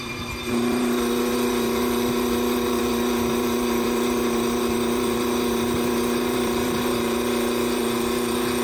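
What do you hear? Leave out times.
STYLECNC automatic CNC wood lathe turning a wooden spindle, its cutter cutting into the spinning blank.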